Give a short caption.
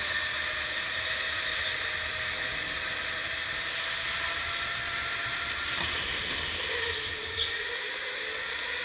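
Electric go-kart motor whining under the driver.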